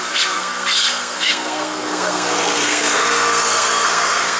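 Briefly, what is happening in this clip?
A pied hornbill calling in short, sharp notes.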